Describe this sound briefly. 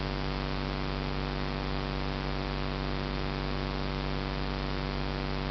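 Steady electrical hum under a constant hiss.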